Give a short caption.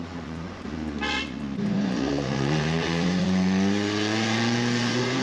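Hyundai car's engine and exhaust pulling under acceleration, heard from inside the cabin.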